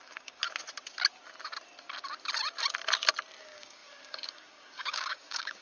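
Hands handling wires and parts inside a plastic electrical enclosure: irregular small clicks, scrapes and rustles of cable and plastic.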